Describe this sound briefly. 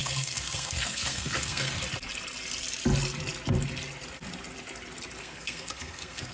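Kitchen faucet running steadily into a stainless steel sink.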